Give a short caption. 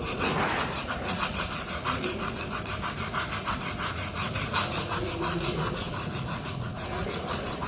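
Knife blade of a Twosun TS265 fixed blade stroked back and forth on a Venev resin-bonded diamond sharpening stone.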